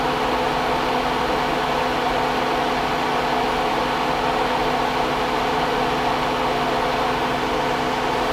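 Steady whir of a small electric fan, with a low hum underneath.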